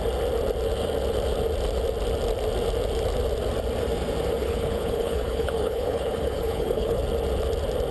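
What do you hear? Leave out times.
Steady wind and road noise picked up by a camera mounted on a moving road bike.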